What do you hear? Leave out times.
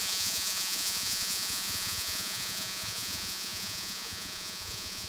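Pork belly sizzling in a hot frying pan as coconut cream is poured over it: a steady hiss that slowly fades.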